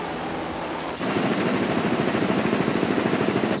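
Helicopter lifting off: the turbine engine runs with a thin, steady high whine over the rapid pulsing beat of the rotor, which grows louder about a second in. The sound cuts off abruptly just before the end.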